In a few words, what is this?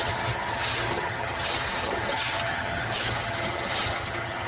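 footsteps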